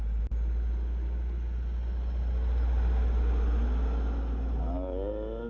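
4x4 off-road vehicle engine running under load, a heavy low rumble that swells through the middle and eases near the end. A wavering pitched sound comes in near the end.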